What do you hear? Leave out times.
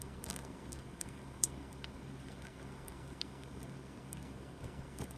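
Honeycomb being scraped off a wooden hive frame with a spoon: scattered soft crunching, tearing and sticky squishing of wax comb.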